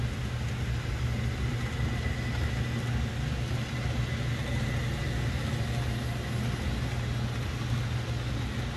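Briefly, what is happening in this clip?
N scale model passenger train running on layout track.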